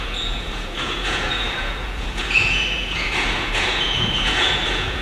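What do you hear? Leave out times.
Squash rally on a wooden-floored court.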